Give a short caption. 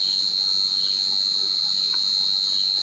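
Steady, high-pitched chorus of forest insects.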